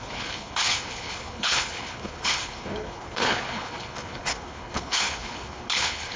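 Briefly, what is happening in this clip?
A drill platoon's rifles being slapped and snapped in unison, together with heel strikes, making sharp single cracks.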